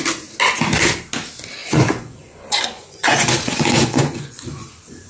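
Kitchen items being handled on a counter: a series of separate knocks and short rustling clatters, a few in the first two seconds and a longer cluster around three to four seconds in.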